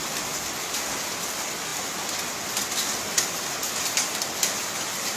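Steady rain falling, carrying volcanic sand, with four sharp ticks of drops or grit striking close by in the second half.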